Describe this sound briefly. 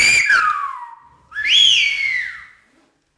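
A man whistling a person's name in Silbo Gomero, the whistled language of the Canary Islands, with his fingers in his mouth, the traditional way of calling someone. It comes in four loud phrases with sliding pitch that rises and falls, split by short pauses.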